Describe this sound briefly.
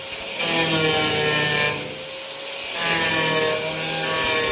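Cutoff wheel on a power grinder cutting through rusted steel car-body sheet metal in repeated short runs. The motor's whine sags in pitch as the wheel bites and rises again as it frees.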